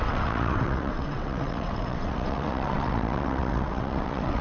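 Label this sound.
wind noise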